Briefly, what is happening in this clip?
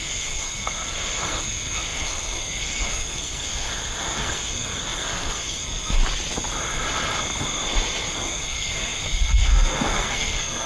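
Steady night chorus of crickets, several even high trills overlapping without a break.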